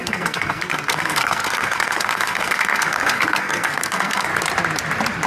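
Crowd applauding: many hands clapping that start all at once, build, then thin out and die away after about five seconds, with faint voices underneath.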